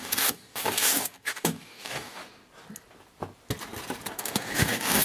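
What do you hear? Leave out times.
Bubble wrap and cardboard packing rustling and crinkling as they are handled by hand during unpacking. The sound comes in irregular bursts of crackles and clicks.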